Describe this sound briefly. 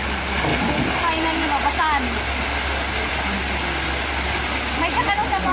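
Steady rushing of a waterfall pouring into a pool.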